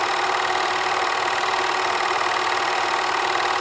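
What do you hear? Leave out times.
A film projector running: a steady mechanical whirr that does not change.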